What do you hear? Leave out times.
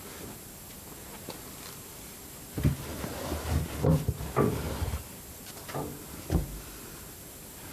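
Laundry being pushed into the open drum of a front-loading washing machine: irregular soft thuds and knocks in two bursts.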